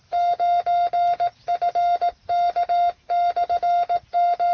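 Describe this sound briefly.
Morse code sent on a Yaesu FT-817 transceiver, heard as a steady beep tone keyed on and off in dots and dashes: the CW sidetone of the operator transmitting.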